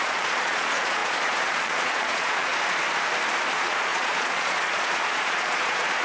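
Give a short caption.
Large theatre audience applauding, a dense, even clapping that holds steady throughout.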